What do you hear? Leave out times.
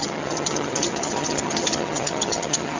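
Line winch reeling in a fishing longline: a steady mechanical whine and rush with rapid rattling ticks.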